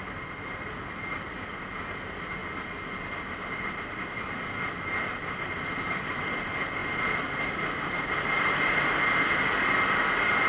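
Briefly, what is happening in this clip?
Ship's engine-room machinery running: a steady din with a high, constant whine.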